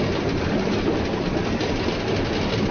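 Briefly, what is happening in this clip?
1943 Davenport-built steam locomotive running on the line, heard from its cab: a steady low rumble.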